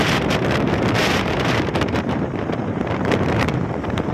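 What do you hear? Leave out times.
Wind buffeting a phone microphone on a moving vehicle, over a steady low road rumble.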